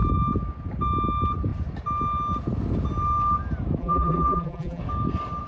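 Reverse alarm of a 2022 Isuzu NRR garbage truck backing up: a steady single-pitched beep about once a second, each beep about half a second long. Irregular low rumbling runs underneath.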